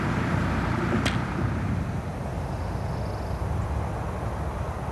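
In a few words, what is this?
wind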